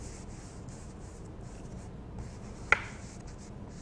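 Bristle brush scrubbing oil paint onto a stretched canvas in repeated soft swishes, with a single sharp click about three seconds in.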